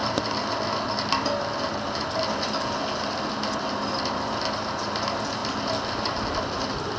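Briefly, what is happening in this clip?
Heavy rain from a thunderstorm downpour.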